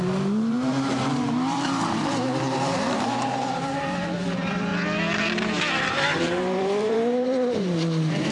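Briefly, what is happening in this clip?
Autocross race car engines at full throttle, revving up and dropping again and again through gear changes and lifts.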